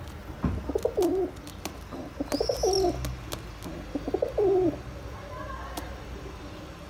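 Domestic pigeon cooing three times, about a second and a half apart, each coo rising and then falling in pitch, with a few sharp clicks in between.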